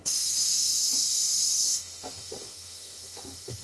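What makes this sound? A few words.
compressed air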